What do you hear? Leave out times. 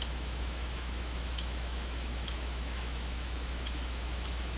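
Six faint, sharp computer mouse clicks at uneven intervals, over a steady low hum.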